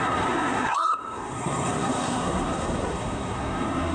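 Police Dodge Charger and street traffic passing with steady road and engine noise. About a second in, a short siren whoop rises sharply in pitch and cuts off abruptly.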